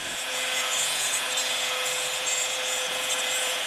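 CNC router spindle running steadily while a small straight bit cuts a hand-shaped outline through a thin wood board: an even hiss of cutting with a thin held tone.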